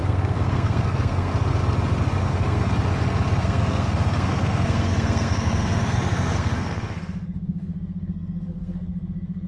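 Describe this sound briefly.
Vehicle engine running under a loud rushing noise.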